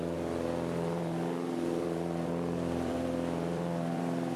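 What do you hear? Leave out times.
Small private plane's propeller engine droning steadily at climb power, heard from inside the cabin.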